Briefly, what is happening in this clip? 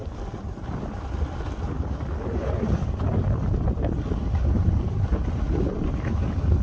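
Wind buffeting the microphone during a fast downhill run on a ski slope, a heavy low rumble, with the rough scrape of riding over packed, groomed snow beneath it.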